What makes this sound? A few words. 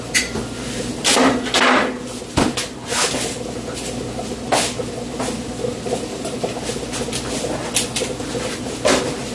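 kitchen containers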